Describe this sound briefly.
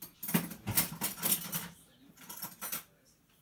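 Kitchen handling noise.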